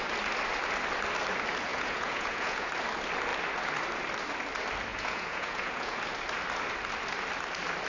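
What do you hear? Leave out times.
Concert hall audience applauding, breaking out at once and holding steady.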